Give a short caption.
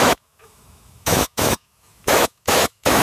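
Compressed-air blow gun fired in short blasts into a carburetor, about fifteen sharp hisses with a few held a little longer, blowing dirt out of the carburetor's passages during cleaning.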